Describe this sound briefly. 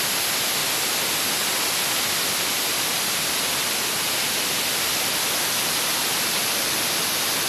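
Dry ice blasting gun jetting compressed air and dry ice pellets onto stainless steel to strip limescale: a loud, steady, high hiss.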